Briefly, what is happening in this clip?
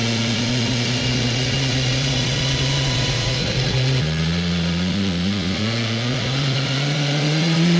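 BMW S1000XR's inline-four engine running on the road, mostly holding a steady note with several sudden drops in pitch.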